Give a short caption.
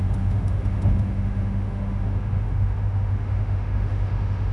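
Car driving at highway speed heard from inside the cabin: a steady low drone of engine and road noise with a constant low hum.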